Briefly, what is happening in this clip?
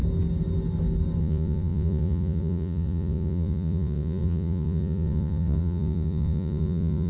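Airbus A321 cabin noise while taxiing: the jet engines' steady low hum and rumble, with a few constant tones running through it.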